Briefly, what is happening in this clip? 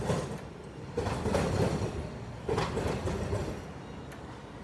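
Trams and road traffic at a city tram junction.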